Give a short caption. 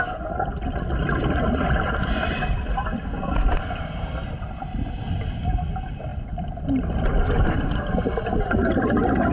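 Scuba breathing heard underwater: exhaled bubbles from a regulator gurgling and rushing past the camera in long swells, with quieter stretches between breaths.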